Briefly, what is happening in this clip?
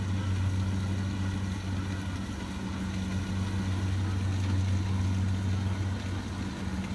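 Kubota DC70 Plus combine harvester's diesel engine running steadily with an even low hum as it cuts flattened, lodged rice.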